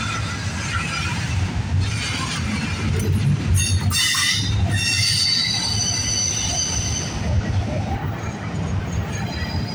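Double-stack container cars of a freight train rolling past: a steady rumble and clatter of wheels on rail, with high-pitched wheel squeal at times, most clearly around the middle.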